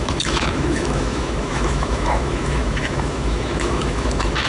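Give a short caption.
Close-up eating sounds: biting and chewing a McDonald's Filet-O-Fish sandwich, with scattered sharp mouth clicks.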